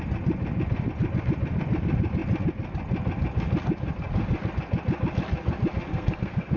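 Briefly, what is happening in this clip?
A small fishing boat's engine running steadily with an even, rapid pulse.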